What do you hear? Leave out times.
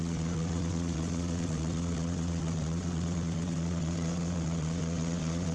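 Cessna 152's Lycoming four-cylinder engine and propeller running steadily at cruise power, heard from inside the cabin.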